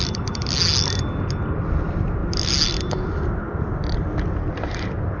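Spinning fishing reel cranked by hand to reel in a hooked fish, its gears running with a mechanical clicking.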